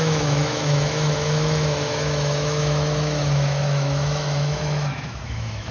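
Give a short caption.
Diesel engine of a Pro Stock pulling tractor at full throttle, dragging the weight sled. It revs up at the launch, holds high and steady for the length of the pull.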